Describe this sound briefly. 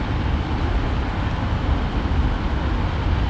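Outdoor ambience dominated by a steady low rumble of road traffic, with some faint passing sounds rising and falling in pitch.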